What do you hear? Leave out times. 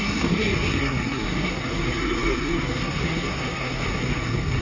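Sport motorcycle engines running at low speed, revving up and down several times as the bikes pull away and roll slowly.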